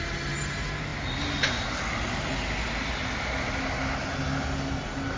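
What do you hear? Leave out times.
Road traffic.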